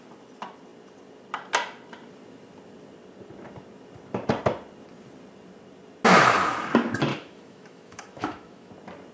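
A Vitamix blender run in one short burst of about a second, starting suddenly and dying away, to blend in basil leaves. Before and after it come several short clicks and knocks.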